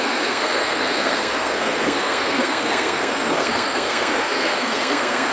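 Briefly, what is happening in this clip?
Running river water, a steady even hiss, with a continuous high-pitched insect drone over it.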